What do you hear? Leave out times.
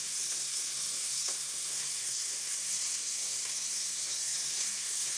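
Eggplant sticks and corned beef sizzling in a frying pan while being stirred with a wooden utensil, with a few faint knocks against the pan.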